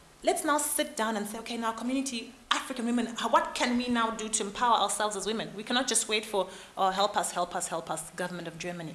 VHS, Hamm, Germany - What can we do as women here and now...
Yvonne's "Empowerment-Day" speech...
5 July 2014